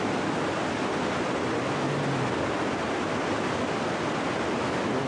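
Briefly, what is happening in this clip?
The Aare river rushing through a narrow rock gorge: a loud, steady noise of fast-flowing water.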